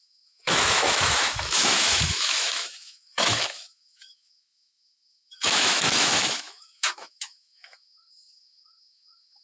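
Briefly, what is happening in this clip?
Dodos harvesting chisel striking the frond bases of an oil palm.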